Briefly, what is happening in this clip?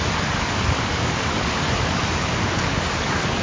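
Very heavy typhoon rain falling steadily: a dense, even hiss with faint drop ticks through it.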